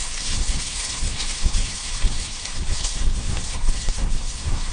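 Egg fried rice sizzling in a frying pan on the heat, a steady hiss, with scattered soft low knocks.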